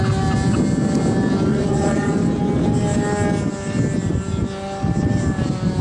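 Radio-controlled model aerobatic plane in flight, its motor and propeller giving a steady drone with small shifts in pitch as it climbs and turns.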